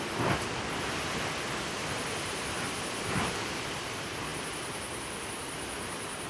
Saint-Georges-d'Oléron, Frankrijk - wind in tent
a rare silent moment at a camping
inside our tent listening to the wind